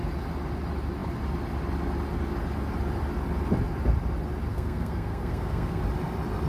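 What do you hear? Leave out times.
Car cabin noise while driving at highway speed: a steady rumble of engine and tyres, with a few brief bumps from the road.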